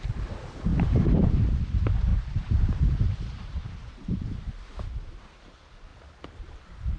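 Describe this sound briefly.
Wind buffeting the microphone in uneven gusts, swelling and dropping again and again.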